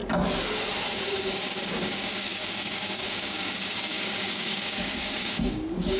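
Kitchen tap running into a stainless steel pot of prawn shells, filling it with water for a fish stock: a steady rush that stops near the end, followed by a few clunks as the pot is handled.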